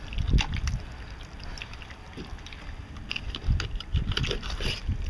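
Wet handling of fish innards: hands pulling guts and fat out of a split-open buffalo fish, giving a few soft squelches and clicks over a low rumble.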